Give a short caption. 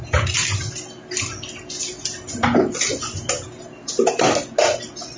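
Thick tomato-based asado sauce bubbling in a pot of simmering pork belly.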